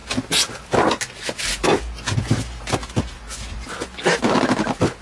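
Hands working a tight cardboard tablet box: a series of irregular knocks, taps and rustles of the cardboard as the lid is worked loose.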